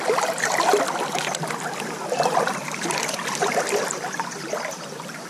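River water rippling and trickling around a wader standing in the current, with one sharp click about a second in.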